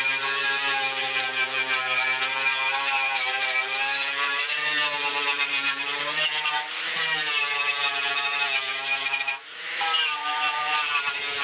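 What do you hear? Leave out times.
Electric angle grinder with a wire wheel brush running against the sheet-metal truck grille, stripping paint and rust. Its motor whine wavers in pitch as the brush is pressed on and eased off.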